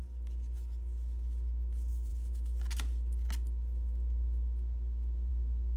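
A steady low hum, with two light clicks of a paper card being handled about two and a half seconds in.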